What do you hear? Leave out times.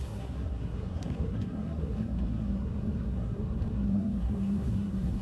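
A vehicle driving on a road: steady low rumble of engine and tyres.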